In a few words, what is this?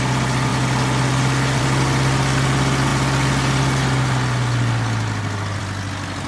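aircraft engine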